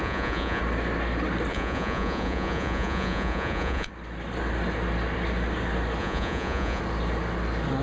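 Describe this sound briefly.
Steady hum and rush of a running reef aquarium's pumps and water flow, with a strong low hum underneath.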